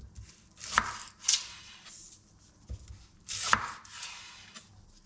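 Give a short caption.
Chef's knife cutting an onion on a bamboo cutting board.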